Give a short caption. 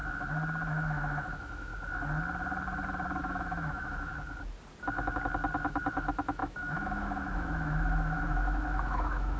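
Small electric motor of a radio-controlled boat running, with a steady whine over a lower hum that rises and falls in pitch again and again as the throttle is eased on and off.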